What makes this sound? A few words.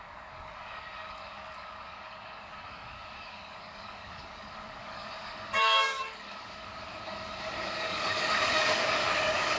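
electric train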